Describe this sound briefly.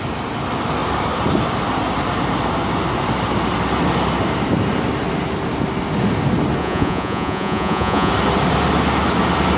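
Diesel engine of an HST's Class 43 power car running as the train draws slowly into the platform.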